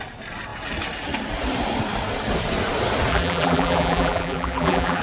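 Peugeot Boxer flatbed van driving through a shallow flooded ford, its tyres splashing and hissing through the water over the engine noise. It grows louder as the van comes close, then eases off near the end as it pulls away on the wet road.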